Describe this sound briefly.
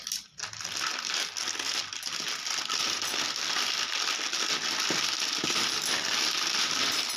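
Plastic packaging crinkling as a courier mailer is cut open with scissors and handled.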